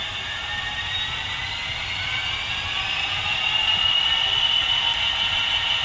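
The DCC sound decoder of a Bachmann OO-gauge Class 66 model plays a recorded Class 66 diesel engine through its small speaker while the model stands still, with a high whine rising slowly in pitch. There is one faint click about six seconds in.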